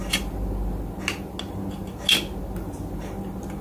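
A few small plastic clicks and taps as the Apple Watch charging cable's plug is pushed into a white power adapter, the sharpest click about two seconds in.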